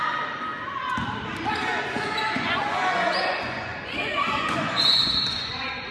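A basketball bouncing on a hardwood gym floor in a large echoing hall, under voices calling out during play. A short high steady tone sounds about five seconds in.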